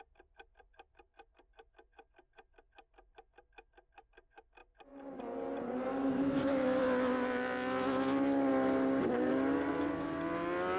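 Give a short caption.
Rapid, even clock-like ticking.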